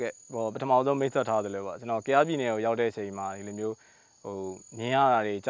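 A man speaking Burmese, with a short pause near the middle, over a steady high-pitched drone of insects.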